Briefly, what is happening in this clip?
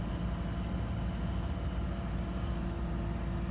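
Heavy construction plant running close by: the diesel engines of a piling rig and an excavator, a steady low drone with a constant hum on top.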